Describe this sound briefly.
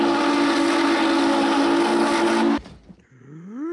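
Steam locomotive whistles from several different engines, blown one after another in four blasts. Each blast is a chord of several steady tones.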